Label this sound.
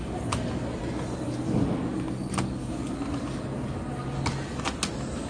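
laptop parts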